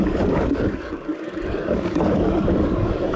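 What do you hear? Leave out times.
Mountain bike riding fast down a dirt trail: wind rushing over the microphone, tyres on loose dirt, and the bike rattling with many short, irregular knocks over the bumps.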